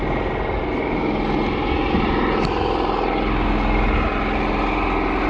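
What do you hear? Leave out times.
A small fishing boat's engine running steadily.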